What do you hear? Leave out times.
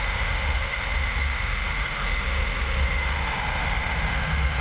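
Sport bike engine at speed on a racetrack, its pitch climbing and dropping as the rider accelerates and slows through the corners, under heavy wind rush on the bike-mounted camera's microphone.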